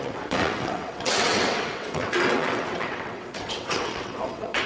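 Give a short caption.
Foosball being played: sharp clacks and thuds as the ball is struck by the plastic figures and knocks against the table walls and rods. There are several hits.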